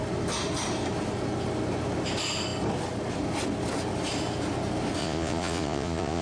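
Steady, loud machinery hum, overlaid by a few brief scrapes and rattles of metal being handled about a half, two and a half and three and a half seconds in.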